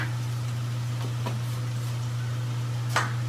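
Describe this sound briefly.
A steady low motor hum with a few short, sharp clicks.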